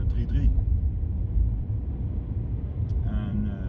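Car engine running inside the cabin, a steady low rumble.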